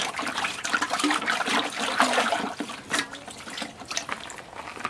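Water splashing and pouring off the removed intake pipe of a Neffco centrifuge bowl into the bowl as the pipe is rinsed, tapering off toward the end.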